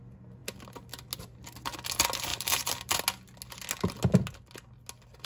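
Metallic foil blind-bag packaging crinkling in the hands and being snipped with scissors, in scattered sharp clicks and rustles. There is a short low sound about four seconds in, then a denser burst of crinkling near the end as the foil bag is pulled open.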